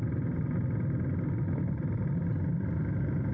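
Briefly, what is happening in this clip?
Motorcycle being ridden at a steady pace, a constant low rumble with no change in speed or revs.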